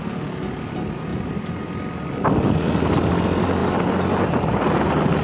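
Motorcycle engine idling close by, a steady low hum that gets louder and rougher about two and a half seconds in.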